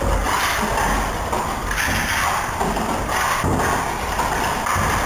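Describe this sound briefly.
Metal balloon whisk beating pancake batter in a plastic mixing bowl: fast repeated swishing strokes, the wires tapping the bowl.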